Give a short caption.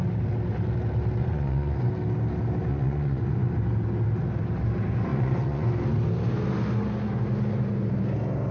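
Several dirt-track race car engines running hard as a pack laps the oval.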